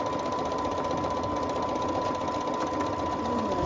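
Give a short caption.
Brother LX27NT home sewing machine stitching at a steady speed.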